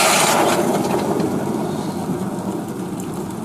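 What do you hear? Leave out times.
Hot water poured from an electric kettle into a saucepan of vegetables.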